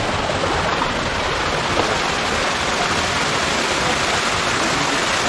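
A small waterfall's thin streams falling down a rock face into a pool, a steady rush of splashing water.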